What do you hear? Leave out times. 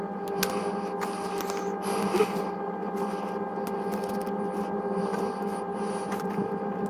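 Light clicks, taps and small scrapes of metal tweezers picking small stickers off a sticker sheet and pressing them onto a paper planner page, over a steady low hum.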